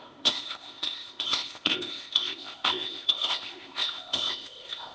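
A spatula scraping and knocking against a dry metal kadai about twice a second, stirring coriander seeds, panch phoron and dried red chillies as they dry-roast.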